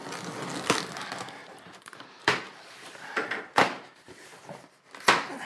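Knife slicing through packing tape on a cardboard box, then the box's flaps being pulled open, with rustling cardboard and four sharp cardboard cracks about a second and a half apart.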